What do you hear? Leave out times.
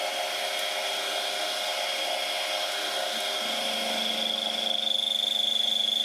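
Milling machine spindle running an end mill, giving a steady whine made of several constant tones.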